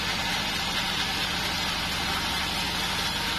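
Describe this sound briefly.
Bandsaw mill running steadily, a constant machine drone with a low hum.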